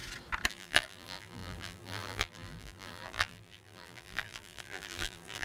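Irregular plastic clicks and knocks as hands push out the small clips holding a trim piece on a Can-Am Spyder F3 dashboard console, with soft handling noise between them.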